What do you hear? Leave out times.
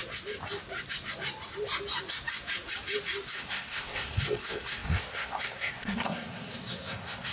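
Golden-tailed woodpecker nestling begging at the nest hole.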